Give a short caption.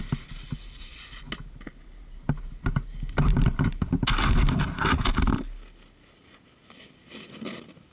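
Skis or a snowboard sliding over packed snow, picked up by an action camera's microphone: scattered knocks and clicks.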